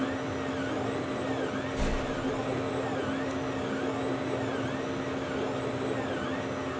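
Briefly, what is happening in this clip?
3D printer at work.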